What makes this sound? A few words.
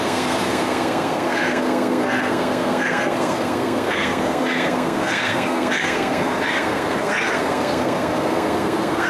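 birds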